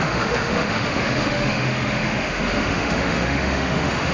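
A motor vehicle's engine running steadily nearby, a low rumble over street noise.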